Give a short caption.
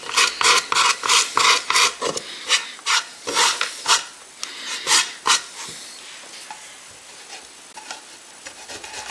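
A double-edged razor blade scraping the surface of an old wooden tray, flaking off a dried white coating. Scattered scrapes come first.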